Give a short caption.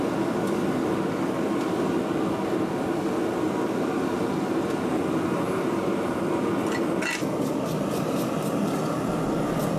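Forge running nearby with a steady rushing noise while a hot steel billet is twisted in a vise.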